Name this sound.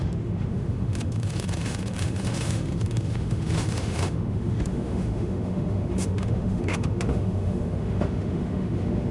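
plastic packaging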